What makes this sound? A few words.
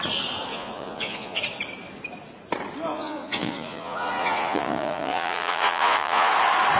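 tennis rally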